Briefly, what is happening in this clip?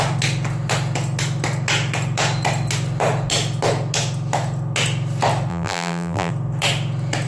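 Bare hands patting a ball of maize-flour dough flat between the palms to shape a makki ki roti.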